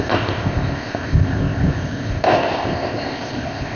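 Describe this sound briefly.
Fireworks going off.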